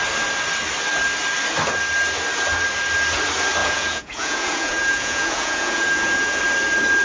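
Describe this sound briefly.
Cordless stick vacuum cleaner running steadily while picking up cat hair from the floor.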